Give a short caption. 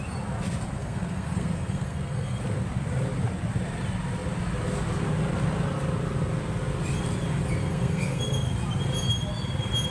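Street noise: people talking in the background and motorcycles passing, over a steady low rumble.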